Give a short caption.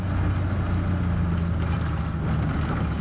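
Steady low drone of a road vehicle's engine with road noise, heard from inside the moving vehicle.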